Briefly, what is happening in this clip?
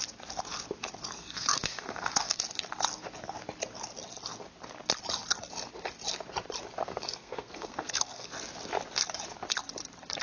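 Close-miked eating of cola-flavoured popping candy: a dense, steady run of small crackling pops and crunches.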